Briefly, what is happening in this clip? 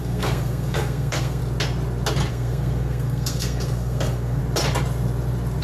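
A utensil stirring food in a stainless steel pot, with irregular scrapes and taps against the pot's rim and sides, over a steady low hum.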